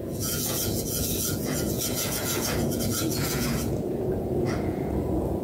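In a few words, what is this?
paintbrush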